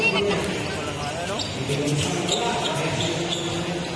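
Basketball bouncing on the court during play, with spectators' voices and calls around it.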